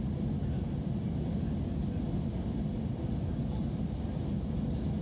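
Airliner cabin noise in flight: a steady low rumble of the engines and the air rushing past the fuselage, heard from inside the cabin.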